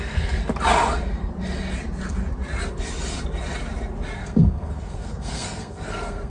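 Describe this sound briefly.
Heavy, rasping breathing of a man exerting himself in a dumbbell workout.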